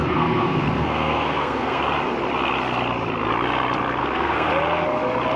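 Off-road vehicle's engine droning steadily under way along a muddy track, heard from on top of the vehicle with a steady rush of wind and road noise. A thin steady tone sounds for about a second near the end.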